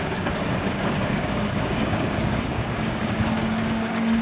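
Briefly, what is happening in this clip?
Cold start of one of a Lockheed P-38 Lightning's Allison V-1710 V12 engines: the starter whines as the engine turns over.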